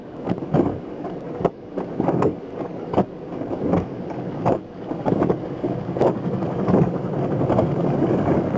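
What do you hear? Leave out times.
Automatic car wash heard from inside the car. Rotating wash brushes slap against the body and glass in a run of irregular knocks over a rushing noise.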